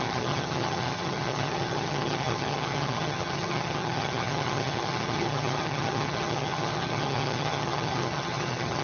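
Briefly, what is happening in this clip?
Walk-in cooler condensing unit running, compressor and condenser fan, while it is being charged with R407F refrigerant: a loud, steady mechanical hum.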